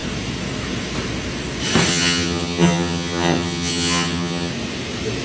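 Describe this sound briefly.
Boning knife slicing and scraping through raw chicken on a plastic cutting board.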